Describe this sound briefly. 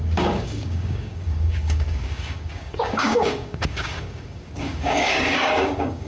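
A toddler's brief breathy vocal sounds, with scattered light knocks and taps from handling.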